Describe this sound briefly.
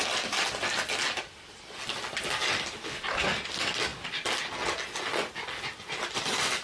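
Norfolk Terrier panting in uneven bursts while it plays with a plush toy.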